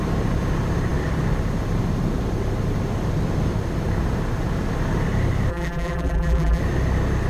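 Cessna 172 light aircraft heard from inside the cabin with its engine throttled back to idle for landing: a steady low drone with airflow noise as the plane settles onto and rolls along the runway.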